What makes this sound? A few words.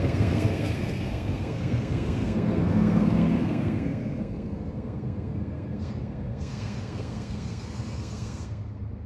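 train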